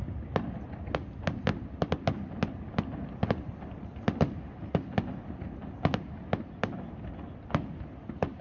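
Fireworks going off: a quick, irregular string of sharp bangs and pops, several a second.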